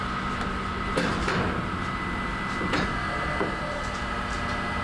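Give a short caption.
Steady mechanical hum of a baumkuchen rotating-spit oven running.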